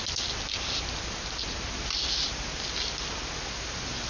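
A few light clicks and taps in the first second as a rhinestone chain and paper tags are handled on a tabletop, followed by a soft rustle of paper about two seconds in.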